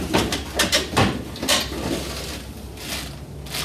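Several light knocks and rustles of items being handled and lifted out of a foam-lined carrying case, bunched in the first two seconds and quieter after.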